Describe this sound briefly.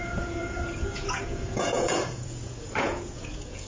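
Water sloshing and splashing in a plastic basin as a wet cloth is dunked, squeezed and lifted by hand, with a few short splashes and light knocks against the basin and sink.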